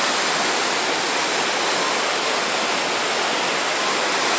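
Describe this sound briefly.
Fast mountain stream rushing and splashing down small cascades between rocks, a loud, steady, unbroken wash of white water.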